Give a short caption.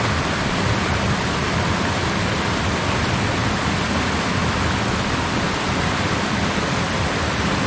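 Waterfall: a steady, even rush of falling water.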